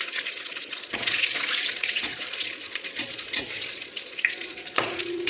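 Curry leaves, dried red chillies and mustard seeds sizzling and crackling in hot oil in a steel kadai while a tempering (tadka) is fried. A perforated steel ladle stirs through them with sharp clicks against the pan.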